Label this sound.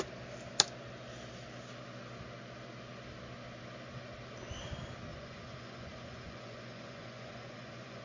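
laptop keyboard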